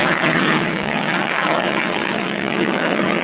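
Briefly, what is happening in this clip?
Messerschmitt Bf 109 G-10 fighter's V12 piston engine and propeller running at power as it flies past.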